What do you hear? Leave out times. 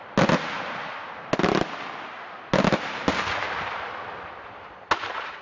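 Daytime aerial fireworks shells bursting overhead in quick succession.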